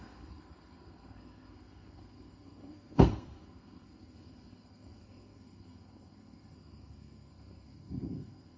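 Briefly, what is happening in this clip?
A car door shut with a thud.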